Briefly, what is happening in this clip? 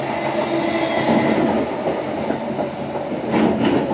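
Interior of a Class 321 electric multiple unit running at speed.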